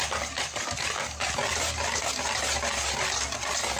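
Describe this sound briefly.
Wire whisk beating margarine, sugar and eggs in a stainless steel bowl: rapid, continuous clinking and scraping of the wires against the metal. The mixture is being beaten until the sugar dissolves.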